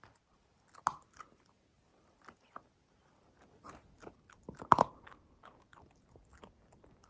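Siberian husky puppy crunching dry kibble: a scatter of short, crisp crunches, the loudest about half a second in and again about four and a half seconds in.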